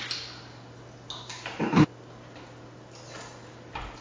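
Eating and peeling noises at the table: seafood shells being pulled apart by hand, with chewing. There are a few short crackles and knocks, and the loudest comes about one and a half seconds in.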